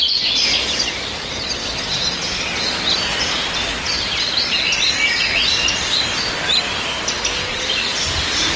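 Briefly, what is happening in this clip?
Countryside ambience of many small birds chirping and singing.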